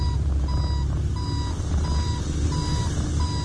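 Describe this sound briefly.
Rear-loader garbage truck's engine running with a steady low rumble.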